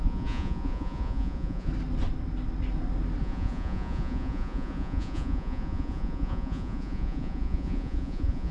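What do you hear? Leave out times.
Siemens Combino tram standing with a steady hum, a few clicks and short beeps.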